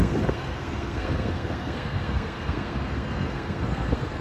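Metrolink commuter train rolling away along the station tracks: a low rumble with a few short clanks from the wheels, loudest at the start and slowly fading.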